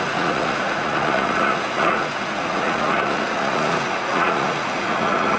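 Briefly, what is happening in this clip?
Tatra 813 6x6 trial truck's diesel engine running as the truck works through a muddy pit, its level rising and dipping.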